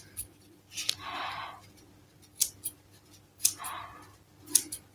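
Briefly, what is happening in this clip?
Small scissors snipping into a piece of foam to trim it round.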